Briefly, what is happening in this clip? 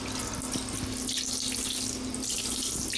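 Water spraying from a handheld shower head onto a cat's wet fur and the tiled shower floor.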